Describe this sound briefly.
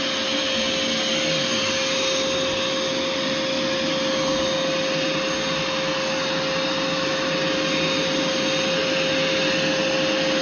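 Wet/dry shop vacuum running steadily, its motor giving a constant whine over an even rush of suction noise.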